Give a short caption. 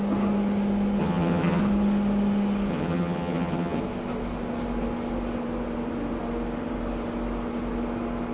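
Inside a Singapore MRT train car as it slows into a station: steady humming and whining tones from the train's traction equipment that shift in pitch several times.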